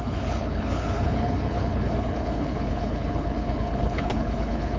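Pickup truck's engine and road noise heard from inside the cab while driving: a steady low rumble with a thin, steady whine over it, and a short click about four seconds in. The engine is running rough, which the driver calls really shaky and says doesn't sound good.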